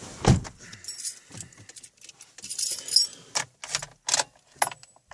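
Car keys jangling as they are handled and fitted into the ignition, with a heavy thump about half a second in and a few sharp clicks in the second half as the key goes in and turns.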